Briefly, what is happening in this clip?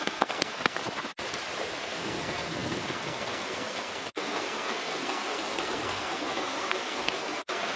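Steady rain falling, a dense hiss of drops, broken by a few brief dropouts where the shots change.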